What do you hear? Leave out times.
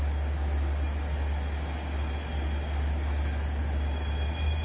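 A train of passenger coaches running slowly over station points.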